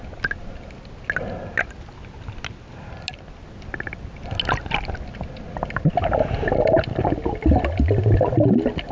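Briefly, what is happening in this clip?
Water heard through a submerged camera: gurgling and sloshing with scattered sharp clicks and knocks.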